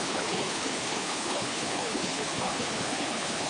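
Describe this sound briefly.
A small woodland stream in spate, its fast, muddy floodwater rushing and churning over rocks in a loud, steady rush.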